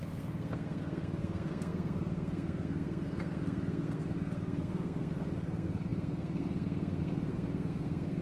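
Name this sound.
engine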